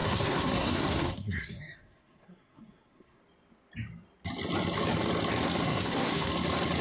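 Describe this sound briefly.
Sewing machine running steadily as a kurta collar is stitched.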